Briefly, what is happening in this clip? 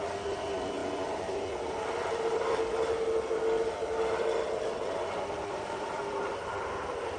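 Water-fed electric stone-grinding machine working a black granite slab: a steady motor hum with a grinding, splashing wash of water.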